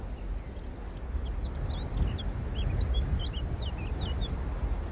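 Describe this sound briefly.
Outdoor ambience.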